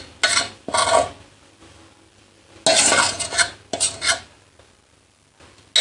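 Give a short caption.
Cake batter being scraped out of a stainless steel mixing bowl.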